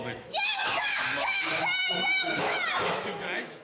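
Spectators yelling and screaming at ringside during a wrestling match, with a loud, high-pitched shriek in the middle.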